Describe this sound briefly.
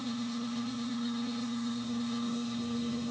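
Steady electrical mains hum.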